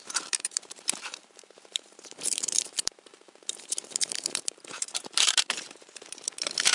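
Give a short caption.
Quick clicks and rattles of computer parts being handled.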